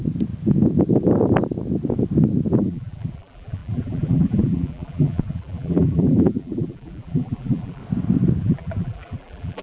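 Wind buffeting a handheld camera's microphone: irregular low rumbling gusts that come and go, with a few sharp clicks.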